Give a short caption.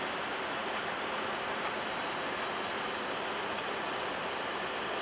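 Steady rushing noise inside an Airbus A320 cockpit during the climb after takeoff: airflow over the nose and the cockpit ventilation, with a faint high whine.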